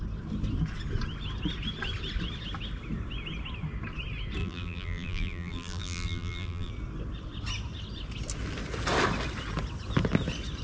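Birds chirping in quick runs of short high notes over a low steady rumble, with a short rush of noise about nine and a half seconds in.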